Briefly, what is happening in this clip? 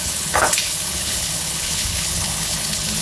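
Onions, chicken and curry leaves sizzling in a little hot oil in a non-stick wok as they are stir-fried with a spatula, the onions cooking until soft.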